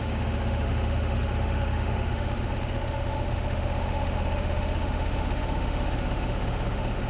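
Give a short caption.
Samsung front-load washing machine running its spin cycle: a steady low motor and drum hum with a fine rhythmic vibration and a faint whine. The machine runs smoothly without jumping now that its shipping bolts have been removed and it has been levelled.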